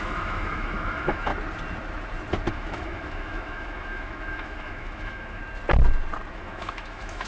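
Fading rumble of a container freight train that has just passed and is moving away, with a faint steady high tone and a few light clicks from the departing wagons. About six seconds in, a single sharp thump.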